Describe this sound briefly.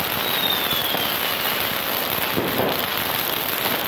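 Fireworks: a dense, continuous crackling and popping from many firecrackers and rockets.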